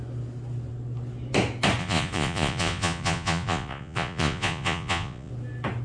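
Quick sharp metal taps, about four a second, on an old screwdriver held under a door hinge pin, driving the pin up out of the hinge. The taps start about one and a half seconds in, pause briefly, and start again near the end.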